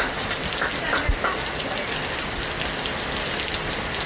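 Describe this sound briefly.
Steady hiss of heavy rain falling.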